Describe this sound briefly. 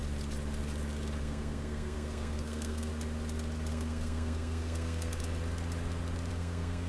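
Toyota Celica All-Trac's turbocharged four-cylinder engine heard from inside the cabin at speed on track.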